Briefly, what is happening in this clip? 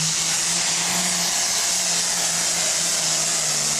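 International 1066 super farm pulling tractor's turbocharged diesel at full throttle under the sled, with a loud high turbo hiss over the engine note. The engine note sinks steadily as the sled loads it down through the pass.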